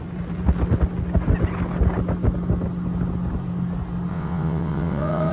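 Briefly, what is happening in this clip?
Small motorboat's engine running steadily at speed, with wind and water rushing past.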